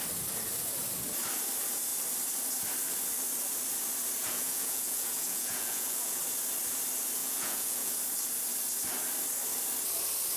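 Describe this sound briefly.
Steam hissing steadily from ČSD class 464.2 'Rosnička' steam tank locomotive 464.202 standing in steam: a loud, high hiss.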